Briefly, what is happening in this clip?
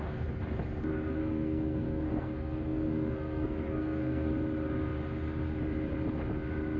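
Small boat's outboard motor running under way, with rushing wind and water noise.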